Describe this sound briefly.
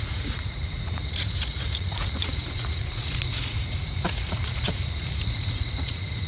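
Buff Orpington hens scratching and pecking in dry leaves and mulch: faint, scattered rustles and clicks, over a faint steady high-pitched tone.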